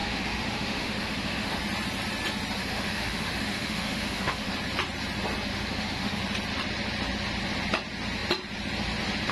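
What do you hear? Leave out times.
Band sawmill machinery running steadily with a constant hum, not yet cutting, while a large dry log is shifted on the carriage. A few sharp knocks sound over it.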